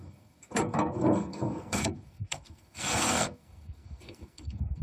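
A round chainsaw file in a filing guide rasping across the cutters of a Stihl chainsaw's chain held in a bench vise, in two strokes of about half a second each, about three seconds in and near the end. Before them come a few short knocks and scrapes of metal.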